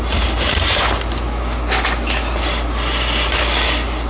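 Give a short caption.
Steady low room hum, with soft rustles and small taps of hands moving against clothing.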